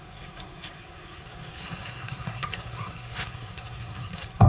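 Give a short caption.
Small motorbikes and scooters riding past, their engines swelling and fading away one after another over a steady low rumble.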